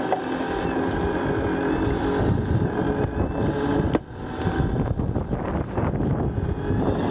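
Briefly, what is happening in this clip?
BP-Pro pitching machine's electric throwing-wheel motor running steadily.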